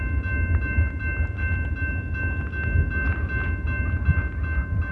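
Railroad grade-crossing warning bell ringing steadily over a low rumble, warning that a train is approaching.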